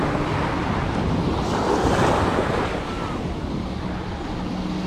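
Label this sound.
ocean waves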